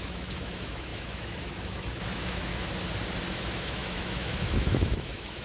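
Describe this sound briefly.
Heavy hurricane rain and wind, a steady dense hiss with low rumbling.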